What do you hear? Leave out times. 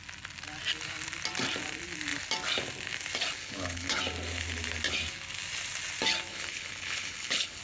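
Fried rice sizzling in a hot wok while a metal spatula stirs and tosses it, scraping and knocking against the pan many times.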